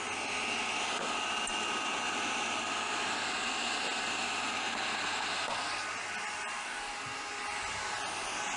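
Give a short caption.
Electric food processor running steadily, its blade churning a thick dip loosened with tahini and olive oil, with a few small clicks.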